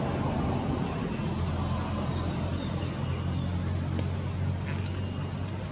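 Steady low outdoor rumble with a faint hiss, and a couple of faint ticks past the middle.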